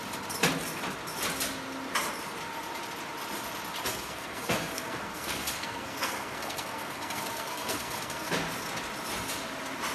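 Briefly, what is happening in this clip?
Paper-finishing machine line running, its chain conveyors and pneumatic feeders moving sheets of card: a steady mechanical whir with a thin high hum and irregular sharp clacks and clicks.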